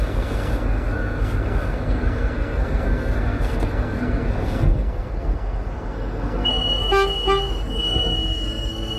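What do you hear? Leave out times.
Steady low rumble of a large mining haul truck's diesel engine, heard from inside the cab.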